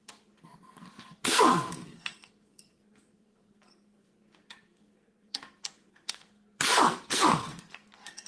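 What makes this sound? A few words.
impact wrench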